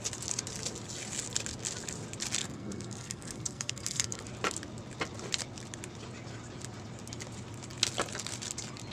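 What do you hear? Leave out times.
Cardboard shipping box being opened by hand: packing tape and cardboard flaps tearing, rustling and crinkling, with scattered clicks and crackles over a steady low hum.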